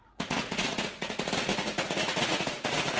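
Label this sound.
firecrackers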